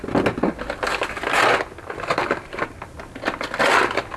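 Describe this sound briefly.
Brown kraft-paper postal mailer being cut open and its paper wrapping torn and crinkled, in a few short rustling bursts.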